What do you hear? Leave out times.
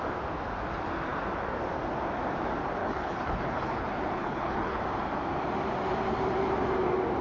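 Passing road traffic: lorries and cars running by on a dual carriageway, a steady rush of tyres and engines that swells a little as heavier vehicles pass.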